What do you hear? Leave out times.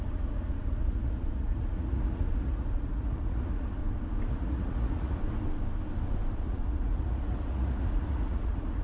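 Steady drone inside the cab of a 2016 Mercedes-Benz Sprinter 519 CDI minibus cruising at motorway speed: V6 diesel engine hum mixed with road and wind noise, a constant low rumble.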